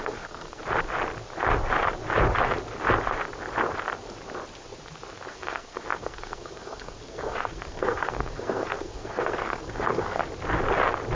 Lithuania, Utena, in the sand of shore
again, Ive placed contact microphones in the sand on the shore to listen what goes on when waves play rhythmically
21 September 2011